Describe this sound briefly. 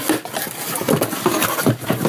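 Cardboard shipping box being slit open with a folding pocket knife and its flaps pulled back: scattered rustles, scrapes and clicks of cardboard and paper.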